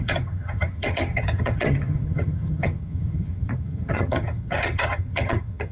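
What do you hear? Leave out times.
Wrench working a bolt inside a car door near the latch: bursts of quick metal clicks and taps, coming several times, over a low background rumble.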